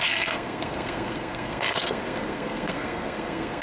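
Metal spoon stirring chopped tomatoes and garlic in a stainless steel pot, clinking against the pot four times.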